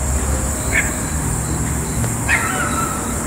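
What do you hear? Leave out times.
Outdoor campsite ambience: a steady high insect drone over a low rumble.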